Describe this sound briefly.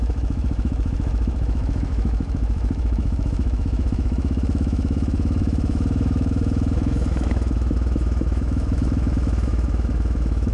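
Off-road motorcycle engine running steadily while riding along a gravel road, its note rising and dipping a little with the throttle.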